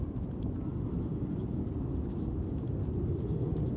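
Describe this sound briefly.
Low, uneven rumble of wind buffeting a small handheld gimbal camera's microphone while running.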